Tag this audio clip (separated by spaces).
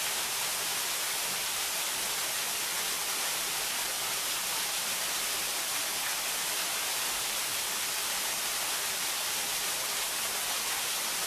sharp-waterfall field-recording water small-waterfall